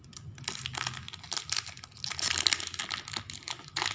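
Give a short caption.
Crinkly plastic toy wrapper packet being torn open and crumpled by hand.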